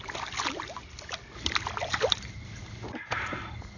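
A hooked small bass splashing at the surface beside the boat: a run of irregular splashes and sharp clicks.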